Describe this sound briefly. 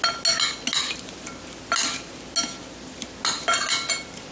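Metal spoon clinking and scraping against a ceramic bowl as fish are turned over in their marinade: irregular light clinks, some ringing briefly.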